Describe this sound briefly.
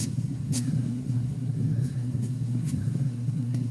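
Thick felt-tip permanent marker (Sharpie) drawing a series of short, quick strokes on paper, each a brief separate scratch, over a steady low hum.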